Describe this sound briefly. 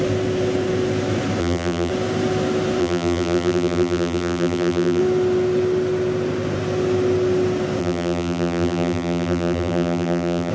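Mercedes-Benz MBE 4000 12.8-litre inline-six diesel of a Freightliner M2 water truck idling steadily, a constant low drone with a steady pitched hum over it.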